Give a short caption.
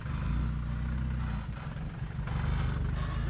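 Open-top off-road jeep's engine running at low revs as it crawls through dense brush on a rough trail, the revs rising and falling several times, with occasional knocks and scrapes.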